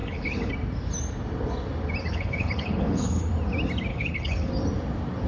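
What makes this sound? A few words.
jet airliner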